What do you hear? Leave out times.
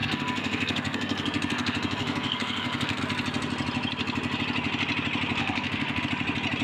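Large belt-driven band sawmill running steadily with its drive engine as the blade cuts through a tree log, an even mechanical hum with no pauses.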